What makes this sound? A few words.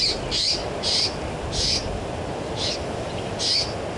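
bird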